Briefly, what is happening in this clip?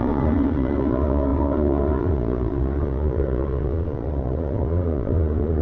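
MD 520N NOTAR police helicopter passing overhead and moving away.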